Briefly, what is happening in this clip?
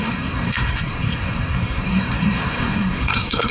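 Metallic clinks and knocks of brake parts and tools being handled: a single clink, a short cluster of clinks.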